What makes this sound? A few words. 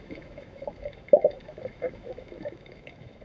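water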